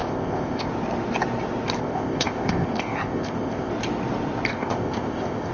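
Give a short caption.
A man chewing a mouthful of fermented skate (hongeo), closed-mouth.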